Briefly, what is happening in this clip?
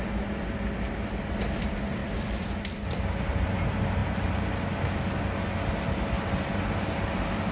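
Fire appliance's engine running steadily, a continuous low drone with a steady hum.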